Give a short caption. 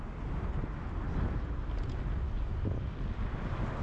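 Riding noise from a bicycle seen from its handlebars: a steady rumble of tyres on paving and wind on the microphone, mixed with passing road traffic.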